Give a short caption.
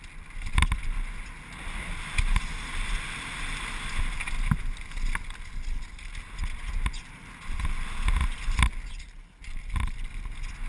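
Wind rushing over a helmet camera's microphone during a fast downhill mountain-bike run on a dirt trail, with the rumble of the tyres over the ground and a few sharp knocks from bumps.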